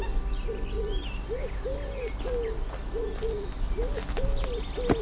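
A bird giving a run of short, low, cooing or hooting calls, about ten in a row, while small songbirds chirp and trill higher up. There is a single sharp click near the end.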